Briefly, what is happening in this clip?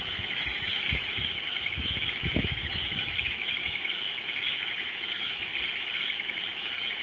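Dense, steady chorus of many frogs calling together at night, a continuous high-pitched trilling. Occasional low bumps on the microphone.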